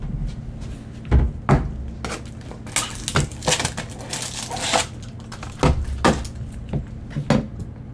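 Gloved hands handling trading cards and crinkly plastic packaging: a stretch of crinkling and rustling in the middle, with several sharp taps and clicks as cards are set down.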